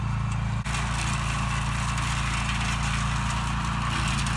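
Walk-behind brush mower's small engine running steadily as it is pushed through dry brush. About a second in, the sound gets louder and harsher.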